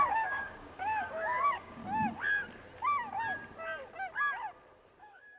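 A flock of geese honking in flight, many calls overlapping, fading out in the last second.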